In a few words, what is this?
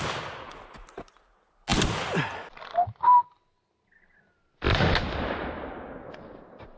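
shotgun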